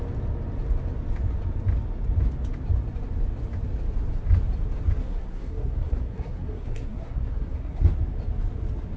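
Cabin noise of an Airbus A350-900 rolling on the ground after landing: a steady low rumble from the wheels on the runway and taxiway, with a few light bumps along the way.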